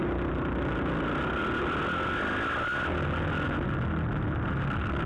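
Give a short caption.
Motocross dirt bike engine heard loud and close from a helmet camera, running hard with its pitch rising and falling as the throttle opens and closes.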